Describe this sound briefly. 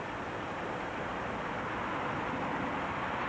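Steady outdoor background noise, an even hiss-like haze.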